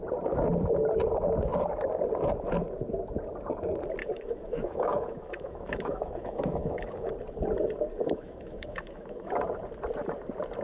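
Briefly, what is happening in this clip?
Muffled water noise as picked up by a camera held underwater, with gurgling and many scattered sharp clicks and knocks.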